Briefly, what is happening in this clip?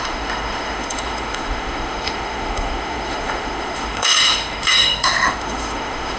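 Metal spoon and fork clinking and scraping against a ceramic plate while eating, in scattered sharp clinks.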